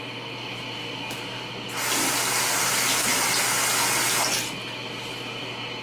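Bathroom sink tap switched on about two seconds in, running for about two and a half seconds as the double-edge safety razor is rinsed under it, then shut off.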